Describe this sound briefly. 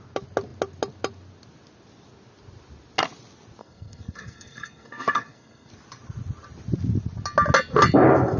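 Metal pot, lid and wooden spoon clinking and knocking: a run of quick light ticks early on, a few single knocks.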